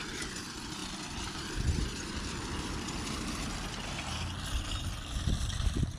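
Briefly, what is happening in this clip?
Horse-drawn sickle-bar mower clattering steadily as its cutter bar runs through pasture grass, with low rumbles of wind on the microphone.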